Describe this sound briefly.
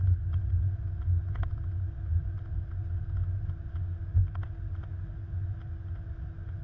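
Airbus A330-200 cockpit rumble as the airliner rolls out and slows on the runway after landing.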